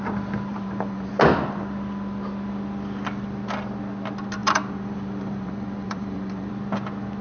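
Toyota Tacoma taillight housing being pushed into its mount, with one sharp snap about a second in as it seats, then a few faint clicks from handling. A steady low hum runs underneath.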